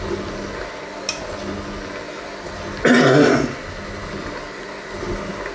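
One loud cough about halfway through, over the steady low running of an electric hand mixer kneading flour-and-water dough in a steel bowl.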